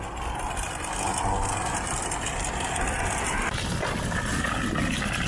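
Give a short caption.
Steady road noise of wheels rolling on pavement.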